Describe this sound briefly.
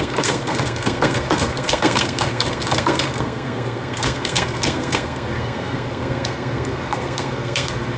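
Scattered clicks and knocks of a vacuum cleaner being handled.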